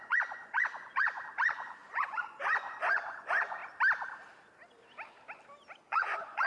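Harnessed Samoyed sled dogs barking: a run of sharp, high-pitched barks about two a second, a pause about four seconds in, then two more barks near the end.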